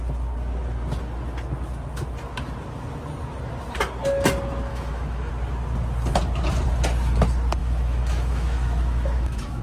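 Steady low rumble inside a Shinkansen passenger car, with scattered light clicks and knocks and a brief tone about three and a half seconds in.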